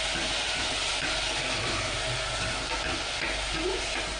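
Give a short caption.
Chopped onions sizzling in hot oil in a pressure-cooker pot, stirred with a metal spoon that clicks and scrapes against the pot now and then.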